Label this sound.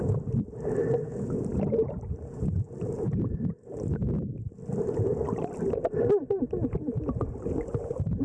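underwater noise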